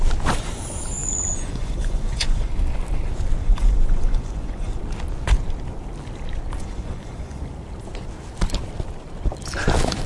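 Outdoor rumble of wind on the microphone with water lapping against a small boat's hull, and a few sharp ticks scattered through.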